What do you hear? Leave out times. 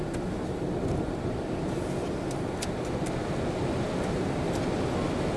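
A car driving steadily at road speed, heard from inside the cabin: a constant low engine hum with road and tyre noise and a few faint clicks.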